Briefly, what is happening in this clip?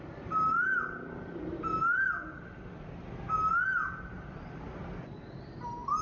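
Male Asian koel calling.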